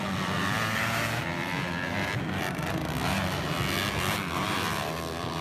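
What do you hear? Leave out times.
Several motocross bikes' engines revving on a dirt track, their pitch rising and falling continuously as the riders work the throttle.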